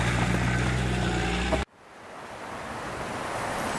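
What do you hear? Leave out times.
Land Rover Defender's engine running, a steady low drone that shifts slightly in pitch.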